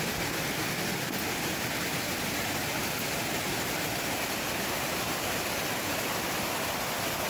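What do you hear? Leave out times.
Steady rush of moving water, with scattered sharp clicks and ticks over it.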